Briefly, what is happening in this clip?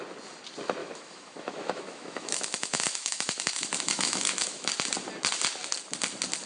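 Soda Bottle fountain firework spraying sparks.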